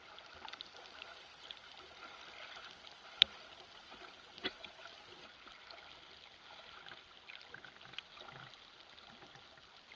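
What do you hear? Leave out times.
Underwater ambience: a faint, steady water noise.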